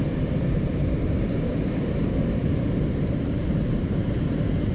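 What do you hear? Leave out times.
Ocean surf breaking and washing over a rocky shore, a steady rumbling wash that swells a little now and then, with wind rumbling on the microphone.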